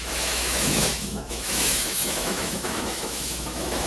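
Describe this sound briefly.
Large cardboard TV carton being slid up off a plastic-wrapped television in foam end blocks.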